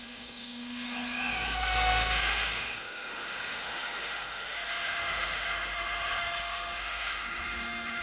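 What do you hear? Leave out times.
Radio-controlled Align T-Rex 600 helicopter in an MD500 Defender scale body, flying.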